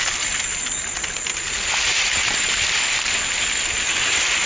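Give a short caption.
A steady, high-pitched drone of insects from the swamp vegetation.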